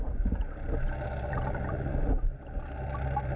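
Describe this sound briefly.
Steady underwater rumble and low hum, with a wash of gurgling water noise and a few faint clicks, as picked up by a submerged camera.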